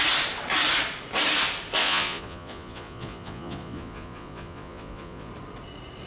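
A stiff paint brush scrubbing paint onto a rough, textured surface in four scratchy strokes of about half a second each, followed by faint light ticks of dabbing.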